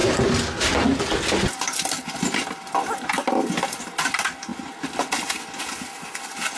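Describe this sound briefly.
Kitchen clatter: dishes, utensils and containers clinking and knocking against the counter in a string of short, irregular hits.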